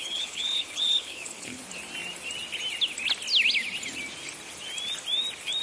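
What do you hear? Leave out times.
Recorded birdsong ambience: many short chirps and trills from several songbirds over a steady high hiss.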